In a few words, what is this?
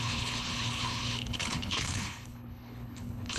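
cordless drill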